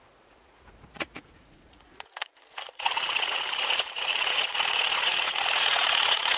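Hand saw cutting through a thin wooden strip in a plastic miter box: a fast, steady rasp of sawing strokes starts about two and a half seconds in and stops abruptly near the end, after a few light knocks as the wood is set in place.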